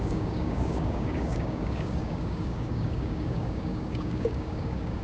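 Small waves lapping and trickling against shore rocks, with scattered faint splashes over a steady low rumble.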